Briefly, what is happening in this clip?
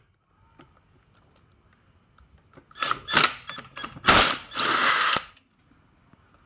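Cordless power driver spinning bolts out of a motorcycle engine's aluminium crankcase half.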